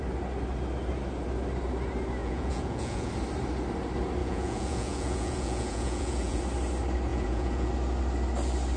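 KAI CC206 diesel-electric locomotive rolling slowly past at close range as its train pulls into a station, its diesel engine giving a deep steady rumble that grows gradually louder. A hiss of air about halfway through and a few short clicks near the end.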